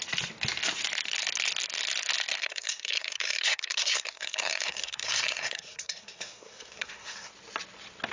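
Trading-card pack wrapper crinkling as it is torn open and handled, dense for about six seconds, then fading to scattered rustles and clicks.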